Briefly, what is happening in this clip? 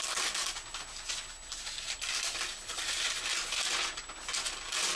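Paper rustling and shuffling in irregular flurries as stacks of letters, envelopes and cards are handled and sorted by hand.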